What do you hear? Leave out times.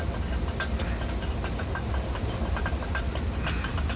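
Water-powered stone grinding mill running: the upper millstone turns with a steady low rumble, over which comes a constant irregular patter of light clicks and taps from the grain feed.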